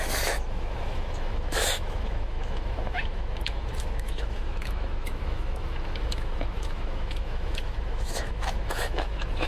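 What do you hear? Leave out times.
Close-miked eating of black-bean-sauce noodles (jajangmyeon): repeated wet slurps of noodle strands and mouth clicks, with a few longer, louder slurps, over a steady low rumble.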